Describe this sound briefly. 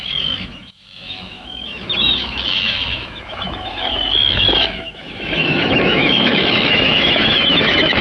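Terns calling in short chirps on and off.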